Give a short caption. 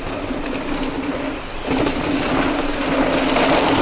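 Mountain bike running fast down a dirt flow trail.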